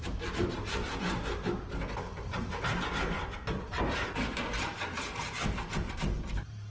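A pry bar scraping and chipping seam sealer out of a car body panel seam, in quick, irregular strokes with many sharp scrapes and clicks.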